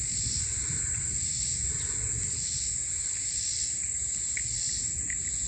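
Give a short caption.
Insects calling steadily.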